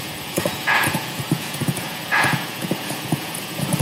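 Computer keyboard typing: a scatter of faint, irregular keystroke clicks as the word 'classmate' is typed and a typo corrected. Two short soft hisses come in between, about a second in and about halfway through.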